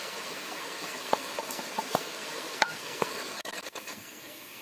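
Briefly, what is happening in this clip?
Toasted cumin seeds poured from a nonstick pan into a stone mortar.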